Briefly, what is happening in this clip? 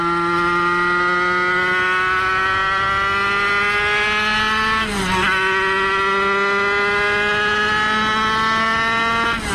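Van Veen 50 two-stroke racing motorcycle engine at high revs, heard on board, pulling hard with the pitch climbing steadily and dipping briefly at four upshifts.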